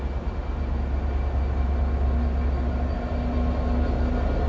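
Class 66 diesel locomotive creeping past at low speed, its EMD two-stroke V12 engine running with a deep rumble and a steady hum, growing a little louder as it draws alongside.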